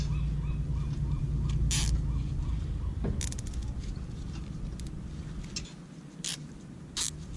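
Zip ties being pulled tight around chicken drumsticks on a wire crab pot: short ratcheting zips and clicks, with a quick run of ratchet clicks about three and a half seconds in and again near the end. A low steady rumble runs underneath and stops about six seconds in.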